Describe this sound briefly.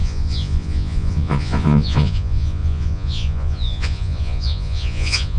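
Many small birds chirping and calling in quick, scattered notes over a steady low rumble. There are a few short knocks.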